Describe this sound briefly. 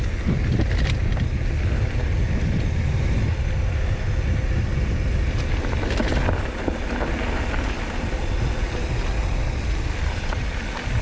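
Mountain bike descending a dirt trail: tyres rumbling over the dirt and wind buffeting the camera microphone, with occasional knocks as the bike hits bumps.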